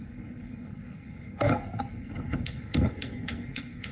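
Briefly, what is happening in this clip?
A pan set down on a gas stove's burner grate with a knock.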